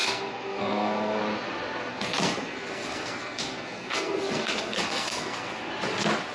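Large taped cardboard shipping box being handled and its flaps pulled open: scraping cardboard with a few sharp knocks.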